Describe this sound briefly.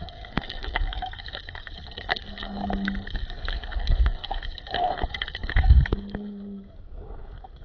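Underwater sound while snorkeling: steady water noise with a few dull knocks.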